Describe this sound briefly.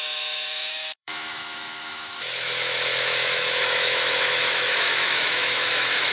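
Electric jigsaw running steadily as its blade cuts lengthwise through a thick block of linden wood.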